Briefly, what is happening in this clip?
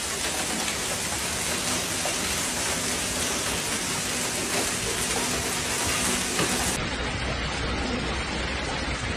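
Hail and heavy rain pelting the ground in a steady, dense patter.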